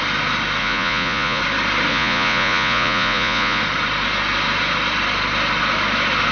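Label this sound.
machinery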